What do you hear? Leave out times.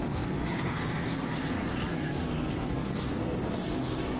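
Birds chirping.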